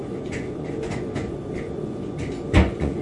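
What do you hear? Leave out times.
Scattered light knocks and taps of hands and an icing bag working a cookie on a stone countertop.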